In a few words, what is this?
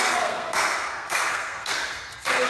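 percussive beat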